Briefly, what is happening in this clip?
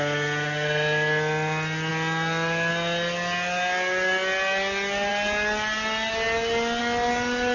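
Bidalot WR 50 cc two-stroke racing engine making a full-throttle power run on a roller dyno.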